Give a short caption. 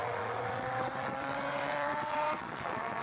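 A car's engine being driven hard on a track, its note climbing and falling again and again with a few brief cuts as it comes off and back on the throttle, while its tyres squeal through the corner.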